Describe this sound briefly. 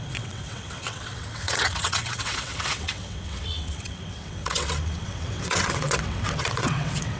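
Bonsai training wire being handled and bent around the branches of a ficus bonsai: scattered clicks, scrapes and short rattling clusters of wire.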